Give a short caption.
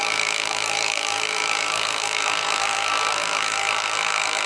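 Milwaukee cordless impact driver hammering steadily in reverse, backing a 1/2-inch lag screw out of a wooden beam through a deep impact socket.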